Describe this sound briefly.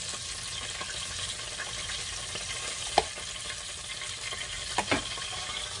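Air-fried chicken thighs sizzling in the hot, open air fryer basket as they are turned over with tongs and a spatula.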